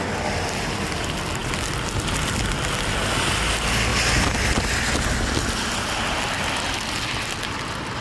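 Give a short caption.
Gusting wind and driving rain rushing through the leaves of a tree.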